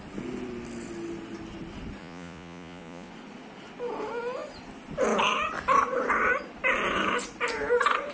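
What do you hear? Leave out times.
Young grey puppy howling and whimpering.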